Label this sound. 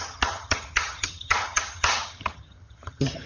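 clapping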